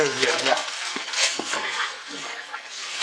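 Voices in a small room, an adult and a small child, with short clicks and clatter from a plastic toy stove being handled.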